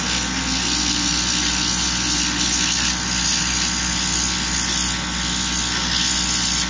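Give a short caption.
Small airbrush compressor running with a steady buzzing hum, while the airbrush hisses in spells as it sprays paint.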